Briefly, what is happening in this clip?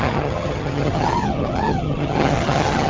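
Racing quadcopter's brushless motors and tri-blade props whining, the pitch rising and falling constantly with the throttle.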